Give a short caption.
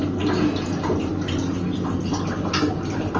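Water running and dripping at a kitchen sink during washing up, with many small splashes and knocks.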